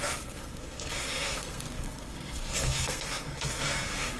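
A hand mixing crumbly flour dough with warm water in a stainless steel bowl: irregular squishing and scraping strokes, with a few light clicks around three seconds in.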